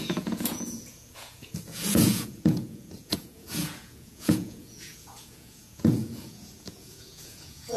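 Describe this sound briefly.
Handling noise on a phone's microphone: irregular knocks, taps and rubs as the phone is moved and set in place.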